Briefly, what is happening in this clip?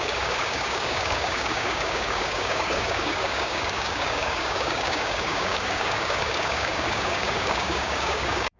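Shallow creek water running over rocks: a steady rush and babble.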